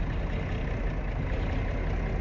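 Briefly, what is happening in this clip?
Tractor engines running as tractors are driven up the deck of a low-loader trailer to be loaded. The engine sound is steady.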